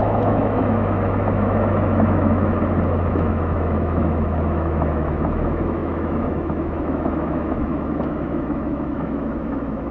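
2003 Mercedes-Benz SL500's 5.0-litre V8 exhaust, heard at the tailpipe while driving: a steady low drone whose pitch drops slightly about halfway through, with the level easing off gradually.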